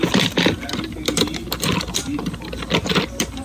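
Lego plastic pieces clicking and clattering as roof parts are pressed onto a Lego train carriage: a run of short, irregular clicks.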